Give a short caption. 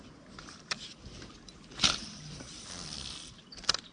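Spinning reel being wound in on a soft-plastic retrieve: a faint steady winding and handling noise with scattered clicks and knocks.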